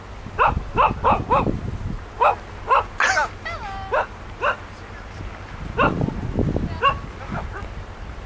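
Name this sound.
animal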